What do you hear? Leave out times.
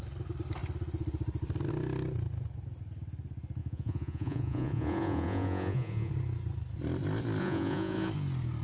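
Rusi XL off-road motorcycle's engine running and revving as it is ridden, its pitch rising and falling several times.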